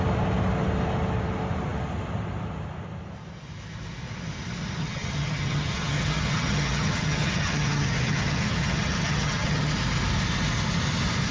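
Coal-fired steam cog locomotive working on the trestle: a steady hiss that fades in about three and a half seconds in, after an earlier steady noise fades out.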